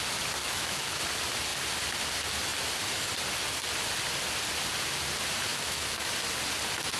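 Steady rain falling, an even hiss with scattered sharp ticks of single drops; the sharpest tick comes about six seconds in.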